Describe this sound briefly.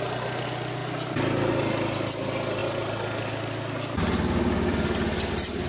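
A motor running steadily with a low hum, its sound shifting abruptly a few times, with a few brief high squeaks over it.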